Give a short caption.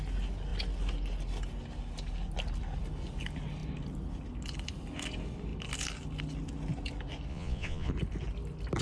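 Close-up chewing and biting of food inside a car, over the cabin's steady low rumble.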